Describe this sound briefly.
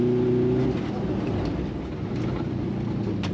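Rally car engine, heard from inside the cabin, revving hard through the gears. Its pitch climbs, drops back at each gearchange and climbs again, over and over, with scattered sharp knocks on top.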